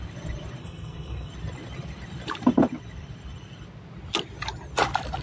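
A few sharp knocks and clicks from hands working a spinning reel and rod, over faint background noise. The loudest is a double knock about two and a half seconds in, with sharper clicks a couple of seconds later.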